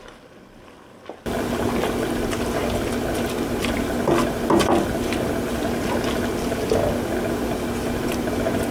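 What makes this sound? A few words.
simmering pot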